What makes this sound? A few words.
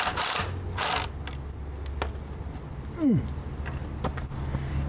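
cordless drill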